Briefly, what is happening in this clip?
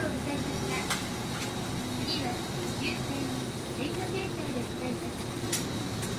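Diesel route bus heard from inside the cabin: the engine runs steadily with clicks and rattles from the interior.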